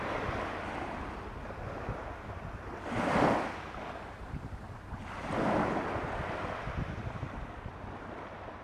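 Small waves washing onto a sandy beach, with two louder rushes of breaking surf about three and five and a half seconds in, over a low rumble of wind on the microphone. The sound fades near the end.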